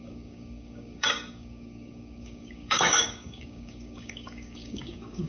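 Glass kitchen bowls knocking: two sharp clinks, a little over a second in and a louder one about three seconds in, followed by faint small clicks and rustles of handling.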